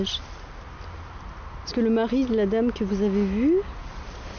Agnès - Rotchat / Travexin, France - Agnès, Alla baignesse
Agnès revient dans l'ancienne école, lieu de son enfance.
Dans le cadre de l’appel à projet culturel du Parc naturel régional des Ballons des Vosges “Mon village et l’artiste”